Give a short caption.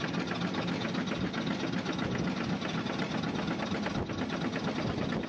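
1911 Stanley Steamer under way on the road: its two-cylinder steam engine running with a fast, even beat under road and wind noise.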